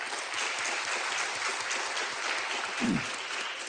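A congregation clapping steadily in applause, with one short vocal call rising over it about three seconds in.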